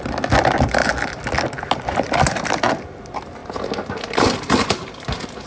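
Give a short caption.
Packaging of a trading-card mega box being torn open: plastic wrapping crinkling and tearing in irregular crackles, with a couple of sharp snaps.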